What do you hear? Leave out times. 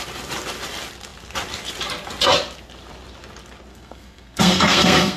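Zip-top plastic bag of crushed corn flakes crinkling and rattling as chicken is shaken in it to coat it.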